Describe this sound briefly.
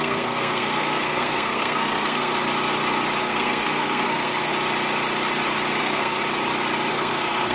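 Champion 4000-watt portable generator's single-cylinder engine running after a cold pull-start, its first run in over two years on stabilized stored fuel.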